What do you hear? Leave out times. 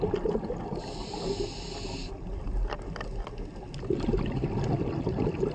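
Scuba diver breathing through a regulator underwater.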